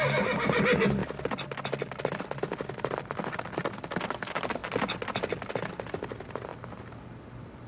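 Horse whinnying, then a quick run of hoofbeats as a horse gallops off, fading away over several seconds.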